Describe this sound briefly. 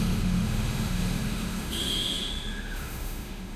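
Steady low background rumble, like distant traffic.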